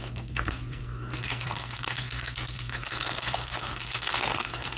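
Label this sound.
card pack wrapper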